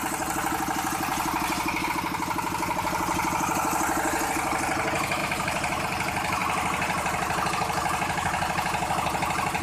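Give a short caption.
16 hp single-cylinder diesel engine running steadily with a fast, even firing beat, driving the hydraulic pump of a plastic-bottle baling press.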